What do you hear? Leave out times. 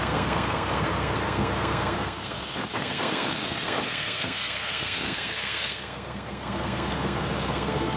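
Engine and belt-driven piston air compressors running steadily.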